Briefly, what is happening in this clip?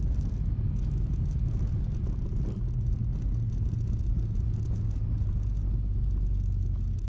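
Honda ADV160 scooter's single-cylinder engine running on the move, with wind rumble on the microphone; the engine note rises and falls a little with speed.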